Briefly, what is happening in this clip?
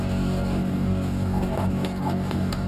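Apple press machinery running steadily with a low, even hum, with a few faint knocks around it.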